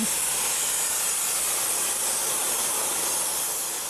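Narrow-gauge steam locomotive venting steam low at its front, a steady hiss that fades near the end.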